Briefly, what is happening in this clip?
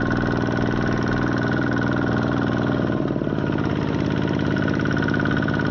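Single-cylinder diesel engine of a Kubota walking tractor running steadily under load while pulling a loaded trailer through deep paddy mud.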